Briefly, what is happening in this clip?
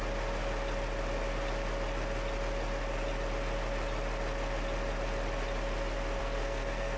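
Concrete mixer truck running steadily while it discharges concrete down its chute, a constant whine held over the engine. Three brief sharp clicks stand out.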